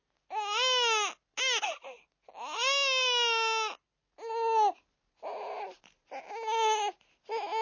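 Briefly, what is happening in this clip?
A small child crying.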